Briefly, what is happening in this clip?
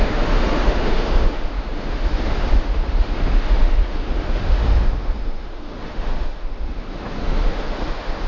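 Steady rushing water of a mountain stream at a natural pool, with wind gusting on the microphone.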